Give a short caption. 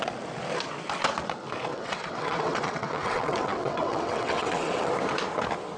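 Street skateboarding on concrete: wheels rolling, with many sharp clacks of the board popping and landing and scraping grinds on ledges.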